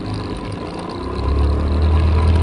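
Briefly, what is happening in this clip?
Small off-road vehicle's engine running along a dirt trail, mixed with a steady rushing noise of movement.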